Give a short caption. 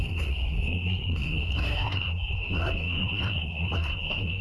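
Steady chorus of crickets trilling, with a few scattered sharp taps.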